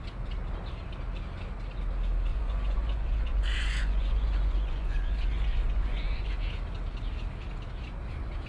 羅東林業文化園區, Luodong Township - Beside railroad tracks
Air conditioning noise, Trains traveling through, Beside railroad tracks, Birdsong sound